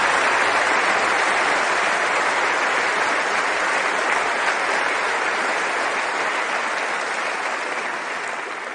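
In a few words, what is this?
applause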